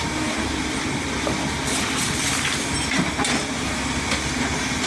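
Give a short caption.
KATO demolition excavator running, its hydraulic crusher jaw crunching and breaking concrete rubble.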